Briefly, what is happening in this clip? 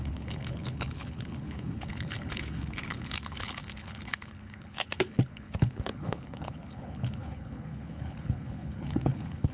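Aluminium foil wrapper and sticky tape crinkling and crackling as they are handled and pressed onto a plastic bottle, with scattered sharp clicks, over a steady low rumble.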